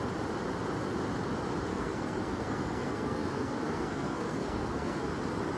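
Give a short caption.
The Daiya River rushing in a steady, even flow of water.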